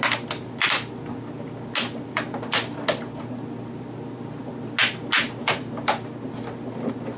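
Plastic LCD bezel of an Acer Aspire One netbook snapping into place: about a dozen sharp clicks in small irregular groups as its clips are pressed home around the screen.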